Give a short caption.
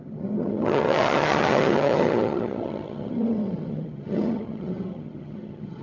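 Lamborghini Diablo VT's V12 with a very loud exhaust, rolling at low revs.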